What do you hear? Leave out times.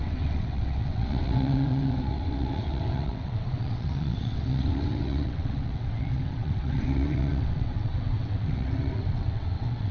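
Muscle car engines rumbling steadily and loudly, with short rises and falls in pitch now and then.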